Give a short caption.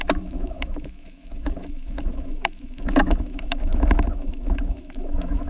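Underwater ambience: low rumbling water noise with a steady low hum and scattered sharp clicks.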